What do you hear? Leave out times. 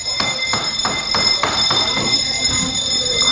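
Factory-hall background: a steady high whine.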